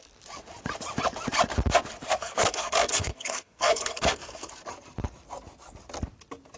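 Hand saw cutting an opening in the top of a plastic rain barrel: quick, uneven sawing strokes, with a short break about three and a half seconds in.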